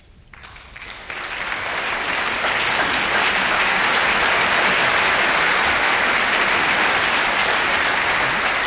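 Concert hall audience applauding. The applause begins about half a second in, builds over the next two seconds and then holds steady.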